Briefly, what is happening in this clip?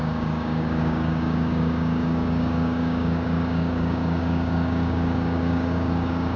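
Detroit Diesel 8V71 two-stroke V8 diesel running at idle in a cab-over truck.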